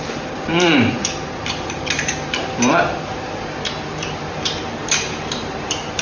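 Metal spoon clicking and scraping against a small ceramic bowl during eating, a scatter of light clinks. Two short hummed vocal sounds, one falling in pitch about a second in and one rising near the three-second mark.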